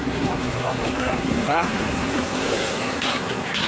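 Dough sticks deep-frying in a wok of hot oil, sizzling, with a sharp metal knock near the end as the wire strainer of fried dough is tipped onto the draining rack. Voices and a motor vehicle engine running in the street.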